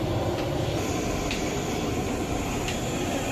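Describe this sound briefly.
Hot oil sizzling in a large karahi as battered potato slices for aloo pakora are dropped in one by one.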